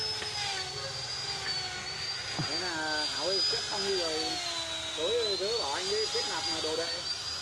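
A small motor running with a steady high whine whose pitch drifts slowly up and down, under people talking.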